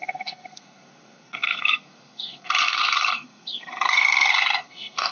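Puma (cougar) calling: a series of short, harsh calls with a pause after a faint pulsed one at the start, the longest and loudest call near the middle.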